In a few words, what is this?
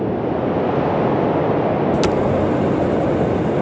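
wind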